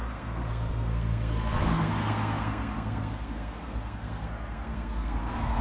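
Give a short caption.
50 cc Aprilia SR 50 scooter engine running through a LeoVince TT aftermarket exhaust.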